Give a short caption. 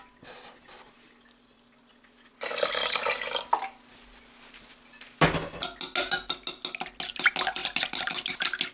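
Wooden chopsticks beating eggs in a stainless steel bowl, fast clicking and scraping against the metal in long runs broken by pauses.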